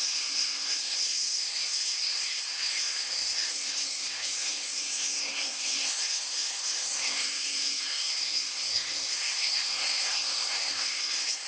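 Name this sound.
angle grinder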